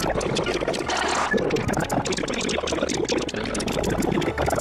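Muffled, garbled voices from quoted television footage, buried in a dense rushing noise.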